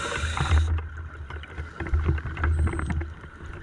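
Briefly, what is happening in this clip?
Scuba diver's own breathing through a regulator underwater.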